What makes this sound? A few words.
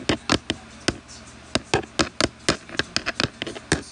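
tapping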